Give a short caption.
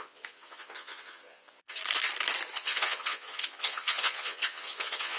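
Foil snack wrappers crinkling as they are handled, pulled from a tin and cut open with scissors.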